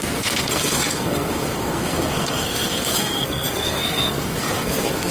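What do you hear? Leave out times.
Wildlife ambience.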